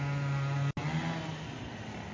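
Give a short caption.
A chainsaw engine running, its pitch wavering up and down.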